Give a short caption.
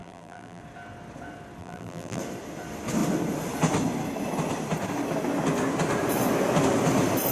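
JR West 115 series electric multiple unit approaching and passing close by, its wheels clattering over the rail joints.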